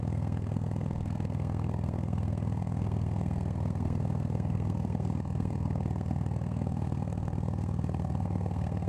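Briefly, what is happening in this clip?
2006 Harley-Davidson Road King Classic's V-twin engine running steadily at cruising speed through aftermarket Cycle Shack pipes, heard from a helmet-mounted microphone.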